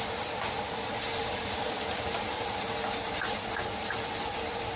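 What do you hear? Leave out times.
Spatula stirring ground pork and vegetables frying in a nonstick pan.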